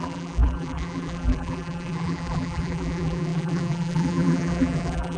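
A motor vehicle driving past on the street: a low, steady engine hum that swells to its loudest about three and a half seconds in and then fades, over general street background noise.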